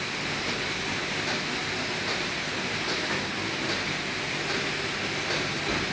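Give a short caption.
Industrial bacon-slicing and continuous microwave cooking line running: a steady mechanical clatter with faint regular ticks.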